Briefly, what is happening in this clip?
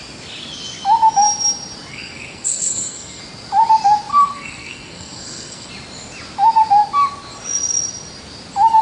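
Indian scimitar babbler calling.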